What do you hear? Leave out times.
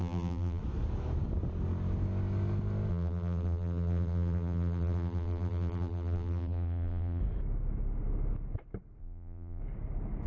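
Motorcycle engines and road noise heard from the rider's camera across several quick cuts.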